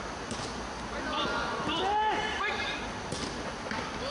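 A football being kicked: three sharp thuds, one about half a second in and two close together near the end, with players shouting across the pitch between them.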